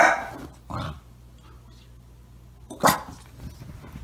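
A small white curly-coated dog barking: a loud bark right at the start, a softer one about a second in, and another loud bark about three seconds in.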